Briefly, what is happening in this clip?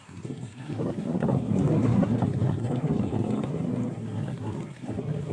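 Muddy tidal water rushing along a shallow channel across a mudflat, flowing strongly.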